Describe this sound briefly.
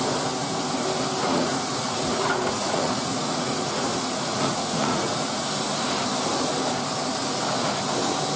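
Numatic Henry HVR200A cylinder vacuum cleaner running on its 1200-watt high-power setting, its floor tool drawn over carpet.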